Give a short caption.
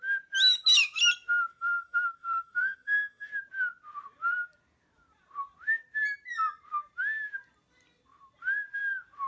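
A whistled tune in short phrases with pauses between them: a person whistling together with a pet galah cockatoo.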